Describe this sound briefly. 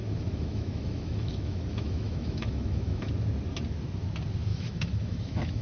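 Car driving slowly, heard from inside the cabin: a steady low rumble of engine and tyres.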